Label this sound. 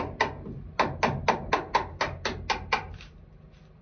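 hammer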